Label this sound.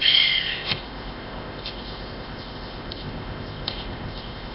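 bird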